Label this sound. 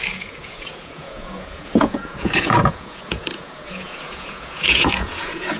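knife chopping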